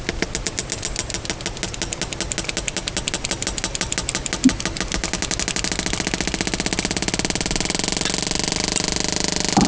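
Recorded sperm whale feeding echolocation clicks, played back over loudspeakers. Regular sharp clicks at about seven a second speed up from about five and a half seconds in into a fast buzz of merging clicks, the sign of the whale homing in on its prey. There is a single thump near the end.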